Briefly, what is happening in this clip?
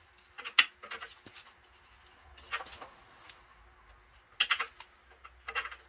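Wrench on the crankshaft nose of a Ford Coyote 5.0 V8 long block as the crankshaft is turned by hand.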